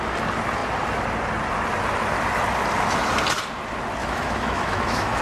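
City road traffic passing: steady tyre and engine noise of cars going by, with one short sharp knock about three seconds in.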